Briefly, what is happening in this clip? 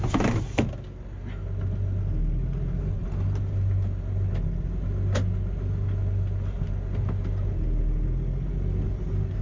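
Deutz-Fahr Agrotron M610 tractor engine running.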